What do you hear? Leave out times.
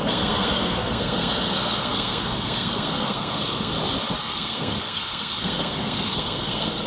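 Light helicopter coming in to land, its rotor beating steadily under the engine.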